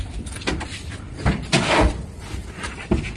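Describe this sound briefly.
Knocks and thuds of a plastic-wrapped speaker cabinet being pushed through a rear door into a small car's back seat.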